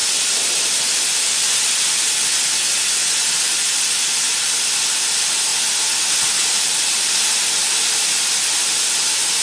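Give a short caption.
6000 W fiber laser cutter slicing 25 mm aluminium plate: a steady, high hiss from the cutting head's gas jet blowing through the cut.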